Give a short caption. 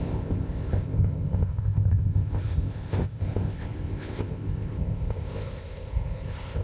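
Twin outboard engines of a 28-foot center-console boat running under way through rough seas, with wind buffeting the microphone and water rushing past the hull.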